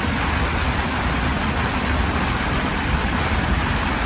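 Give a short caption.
Steady rain falling on garden plants and wet ground, an even hiss with no breaks.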